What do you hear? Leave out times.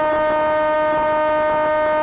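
Electric motor and propeller of a Sonicmodell AR Wing FPV racing wing running at constant throttle: a loud, unchanging whine with many overtones.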